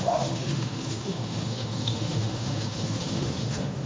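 Tap water running steadily into a stainless-steel kitchen sink as something is washed under it.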